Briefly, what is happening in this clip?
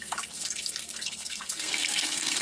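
A 12-volt freshwater pressure pump hums steadily while water runs through the system as the tank is drained.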